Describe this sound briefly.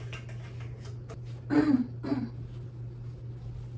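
Soft rustling and handling of bedding as a blanket and pillows are moved about, over a steady low hum of room tone.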